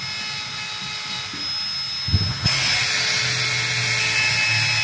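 Electric die grinder with a mounted grinding stone running in a stripped bolt hole of a tractor diesel injection pump body, a steady high whine with grinding noise, growing louder about two and a half seconds in as it bites into the metal. The stripped thread is being ground out so the hole can be re-threaded.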